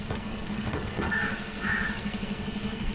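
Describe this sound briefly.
An engine running steadily in the background, a low, evenly pulsing hum.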